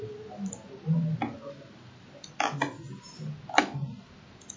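Computer mouse clicking: a few sharp, separate clicks, a quick double click past halfway and the loudest single click about four seconds in.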